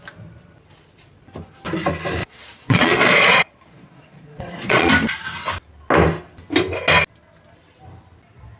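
A metal ladle and an aluminium pot knocking and scraping together as chicken and sauce are ladled out: about five short bursts of clatter, the loudest about three seconds in.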